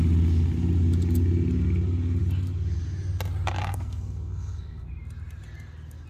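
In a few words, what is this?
vehicle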